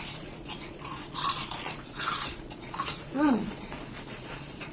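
Close-up chewing of crisp romaine lettuce, with a few short crunchy crackles in quick succession. A brief hummed 'mm' that rises and falls in pitch about three and a half seconds in.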